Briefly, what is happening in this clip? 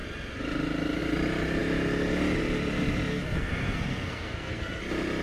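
Honda CRF250L Rally's single-cylinder four-stroke engine running while the bike is ridden along a dirt track, heard from on the bike, its revs rising and falling with the throttle.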